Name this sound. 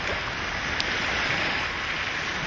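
waves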